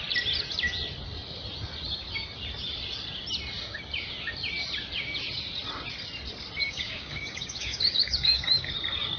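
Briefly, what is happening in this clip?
Several small songbirds singing.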